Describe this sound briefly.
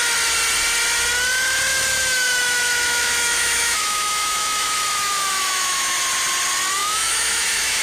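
MJX F45 radio-controlled helicopter's electric motor and rotor whine, heard close up from its on-board camera. The pitch rises and falls repeatedly as the throttle changes through turns.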